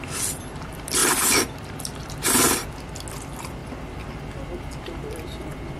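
Close-up eating sounds: two short crunchy bursts about a second apart, with chewing.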